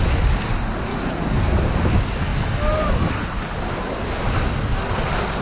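Whitewater rapids rushing and churning around an inflatable raft, loud and steady, with wind buffeting the microphone.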